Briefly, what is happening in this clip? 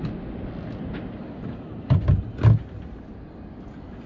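Steady wind and water noise aboard a sailboat rolling at anchor.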